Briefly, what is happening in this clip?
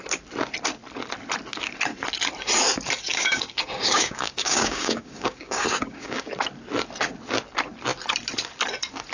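Close-up mouth sounds of someone chewing a mouthful of stir-fried seaweed stems, with wet clicks, smacks and crunching throughout.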